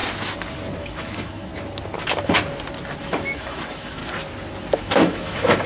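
Rustling handling noise with a few short knocks, the loudest about five seconds in, over a faint steady hum.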